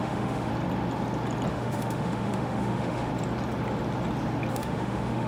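Steady background hum and hiss, with a few faint clicks.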